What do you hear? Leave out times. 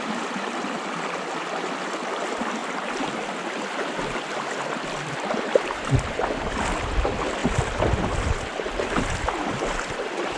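Small river running, a steady rush of moving water.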